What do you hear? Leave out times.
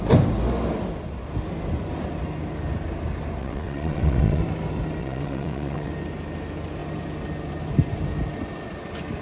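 Mack LEU garbage truck with a Curotto-Can automated cart arm at work: its diesel engine running.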